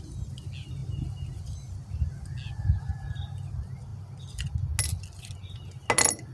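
Carburetor from a Kohler CV15S engine being taken apart by hand: light clicks and clinks of its metal and plastic parts, with two sharper clicks about five and six seconds in, the second the loudest.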